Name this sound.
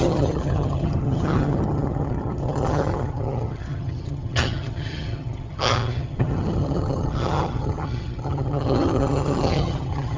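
wolf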